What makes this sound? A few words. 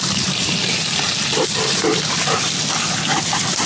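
dog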